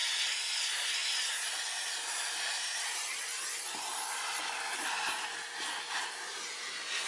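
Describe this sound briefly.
Numatic Henry canister vacuum cleaner running, its suction making a steady loud hiss as the nozzle is worked over the car's interior trim, with rubbing and scraping that come and go.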